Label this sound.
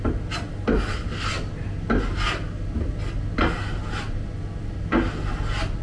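scraping tool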